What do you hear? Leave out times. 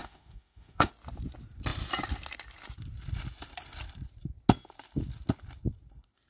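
A pickaxe striking rocky, dry ground and woody roots.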